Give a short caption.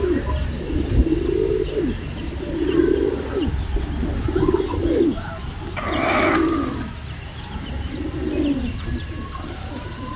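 A flock of domestic pigeons cooing, many low, rolling coos overlapping one after another.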